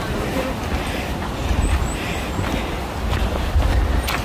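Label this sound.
footsteps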